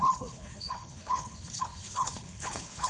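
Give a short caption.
Baby macaque whimpering in short, faint, clear cries.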